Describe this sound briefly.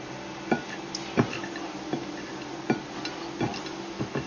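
Plastic spatula tapping and scraping on a ceramic plate as it knocks wet spaghetti squash seeds off: a string of sharp clinks.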